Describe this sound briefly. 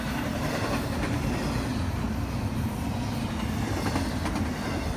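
Intermodal freight train of double-stacked containers and trailers passing close by at speed: a loud, steady rumble of wheels on the rails.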